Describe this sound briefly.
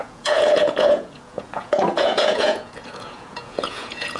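Drinking through a straw from a stainless-steel cup.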